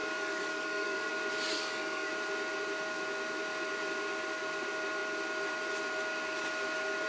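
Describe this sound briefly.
Steady electrical machine hum with a few held tones.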